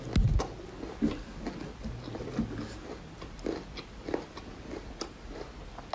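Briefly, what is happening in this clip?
Close-miked biting and chewing of raw red bird's-eye chilies pulled off a skewer: irregular sharp, crisp crunches throughout.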